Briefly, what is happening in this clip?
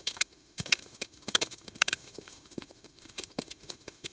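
Digging in stony soil around a shrub's roots.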